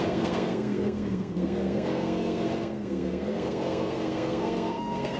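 Motorcycle engine held at high revs in a burnout, its pitch rising and falling as the rear tyre spins in place. A steady high-pitched tone starts near the end.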